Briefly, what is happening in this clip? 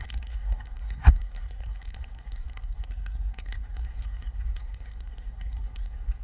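Wind buffeting the microphone as a steady low rumble, with scattered light crackling throughout.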